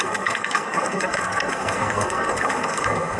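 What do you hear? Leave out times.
Underwater ambience: a steady faint hiss scattered with sharp little clicks.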